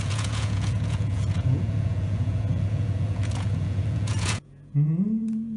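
Pot of water at a rolling boil on the stove with pelmeni dumplings in it: steady bubbling noise over a low hum, with a few light clinks. It cuts off suddenly a little before four and a half seconds in, and a short rising 'mmm' from a person follows in a quiet room.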